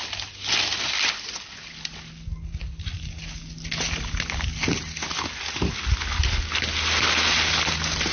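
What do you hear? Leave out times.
Dry, dead garden plant stalks rustling, crackling and snapping as they are pulled out of the bed by hand and dragged across the dry debris, in irregular bursts with many small cracks.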